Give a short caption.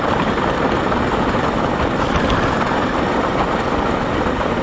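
Radio-controlled car driving over gravel, heard from a camera riding on the car. The tyres make a steady crunching rumble on the gravel, and the motor's whine rises in pitch as it speeds up.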